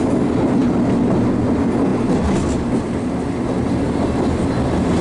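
DE10 diesel-hydraulic locomotive's V12 diesel engine running steadily under power as the train travels, heard from just behind the locomotive: a steady drone with rail running noise.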